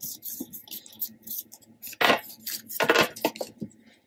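Paper cards and small card booklets being shuffled and slid across a table. Soft papery rustles at first, then a few louder scrapes and taps about two and three seconds in.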